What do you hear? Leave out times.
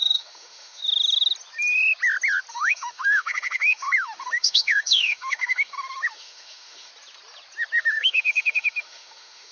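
Songbirds singing and calling over the steady rush of a shallow forest stream over rocks.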